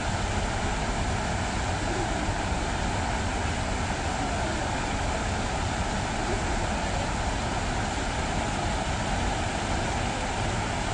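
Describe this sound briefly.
Fountain jets splashing steadily into the pool, a constant rush of falling water.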